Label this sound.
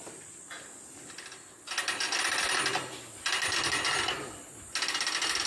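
lever hoist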